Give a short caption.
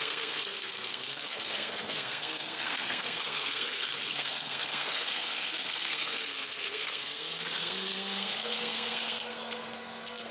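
Upright vacuum cleaner running over carpet and sucking up dry, crunchy debris. The bits click and rattle as they go up the nozzle, over the steady noise of the motor, whose pitch wavers up and down as it works.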